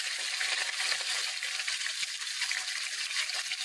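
Tilapia deep-frying in hot cooking oil in a wok: a steady sizzle with dense crackling pops.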